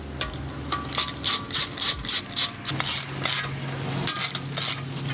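Hand socket ratchet clicking, about three clicks a second, as it snugs the ARP main stud nuts down on an RB26 main girdle.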